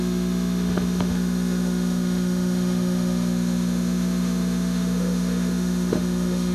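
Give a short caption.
CRM3605+ espresso machine's vibration pump humming steadily while pulling an espresso shot, with a few faint clicks.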